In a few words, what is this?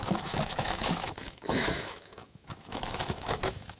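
card packs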